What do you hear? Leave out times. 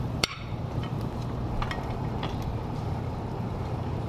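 Kitchen clatter: scattered clinks and knocks of dishes and utensils over a steady low hum.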